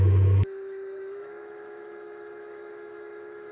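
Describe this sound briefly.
New Holland T8030 tractor's diesel engine rumbling loudly in the cab while pulling a grain cart.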